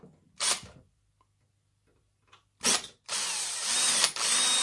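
Cordless drill-driver spinning Pozidriv screws out of a sampler's steel chassis. There is a short burst of the motor about a second in, another near the three-second mark, then a steady run of nearly two seconds to the end.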